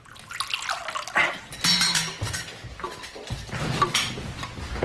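Liquid poured from a stainless-steel vacuum flask into a ceramic mug.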